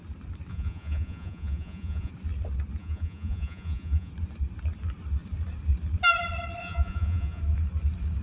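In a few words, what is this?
train horn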